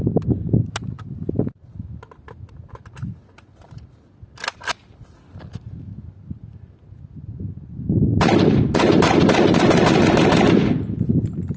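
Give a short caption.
Kalashnikov Saiga .223 (5.56x45) semi-automatic rifle firing.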